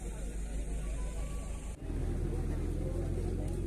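People talking over a steady background, then an abrupt cut about two seconds in to a vehicle engine idling with a steady low hum, voices continuing over it.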